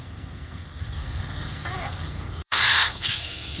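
Garden hose spray nozzle spraying water, a steady hiss. Just after a break about two-thirds of the way through, a louder burst of hiss lasts about half a second.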